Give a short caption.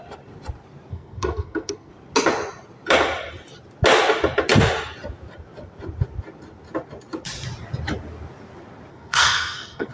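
Screwdriver working the screws of a metal DIN rail inside a distribution board: scattered light clicks and ticks.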